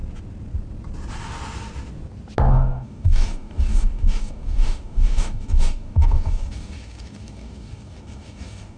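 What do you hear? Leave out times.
Metal fork tines pricking rolled pizza dough against a wooden board.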